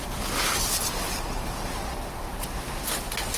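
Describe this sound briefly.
Intermittent rustling and scraping with a few sharp clicks, from hands working at the ABS sensor wiring and plastic connector in a car's front wheel well.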